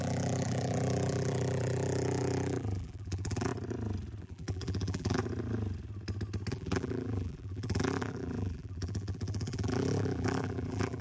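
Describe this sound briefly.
Motorcycle engine running.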